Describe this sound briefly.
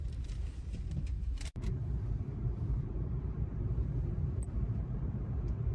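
A car running slowly as heard from inside its cabin: a steady low rumble with a faint steady hum.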